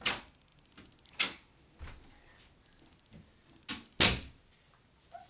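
About five short, sharp knocks and rustles with quiet between them; the loudest comes about four seconds in.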